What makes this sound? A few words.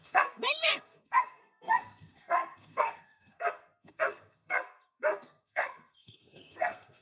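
dog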